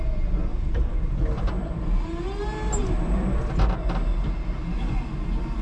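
Electric forklift truck driving and turning on a concrete floor: a steady low rumble with a few knocks and rattles, and a motor whine that rises and falls in pitch about two to three seconds in.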